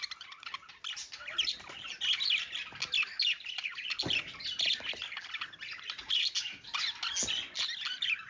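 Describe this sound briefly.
A colony of budgerigars chattering together: many overlapping chirps, warbles and squawks, continuous and busy throughout.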